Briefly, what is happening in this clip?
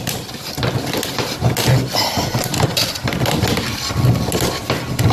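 Oil filter cutting tool's wheel cutting around the steel can of a spin-on oil filter as the filter is turned by hand against the blade: an irregular run of metallic clicks and scrapes.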